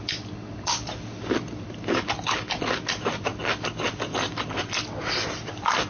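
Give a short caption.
Close-miked chewing of a mouthful of spicy fire noodles with corn cheese and grilled Thai fermented pork sausage. It is a string of small wet clicks and smacks.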